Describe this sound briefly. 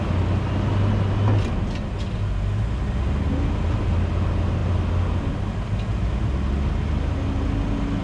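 Land Rover's engine running at low speed on an off-road trail.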